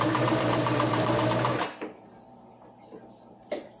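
Brother electric sewing machine stitching a seam at a fast, even pace, then stopping abruptly about two seconds in. A single small click follows near the end.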